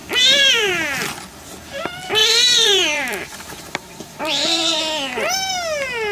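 Young Siamese kittens mewing: four calls about a second each, each rising and then falling in pitch, with short pauses between.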